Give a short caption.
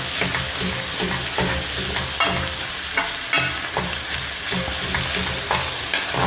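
Minced meat and diced red onion sizzling in a pot with a steady hiss, while a wooden spoon stirs them and now and then scrapes or knocks sharply against the pot.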